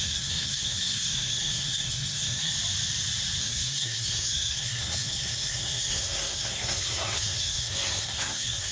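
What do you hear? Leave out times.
Steady, high-pitched chorus of insects in the forest, with a low rumble underneath and a few faint ticks.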